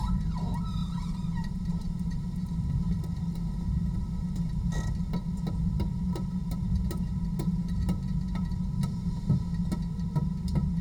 yard window - rain drops, glass bowl, plates and cups